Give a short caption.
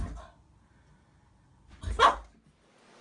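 Boston terrier barking at its own reflection in a mirror.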